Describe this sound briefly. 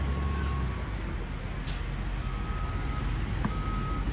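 Heavy diesel earthmoving machinery running with a steady low rumble.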